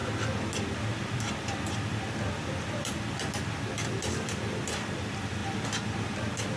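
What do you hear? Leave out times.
Noodles and vegetables being stirred in broth in a non-stick frying pan, with a thin metal utensil tapping and scraping the pan in irregular sharp clicks over a steady hiss.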